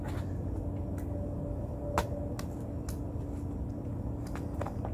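Steady low background hum with scattered light clicks and ticks; the sharpest click comes about two seconds in.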